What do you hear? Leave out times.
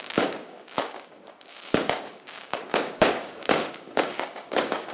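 Aerial fireworks bursting overhead: dozens of sharp bangs in quick, uneven succession, each trailing off in a crackle.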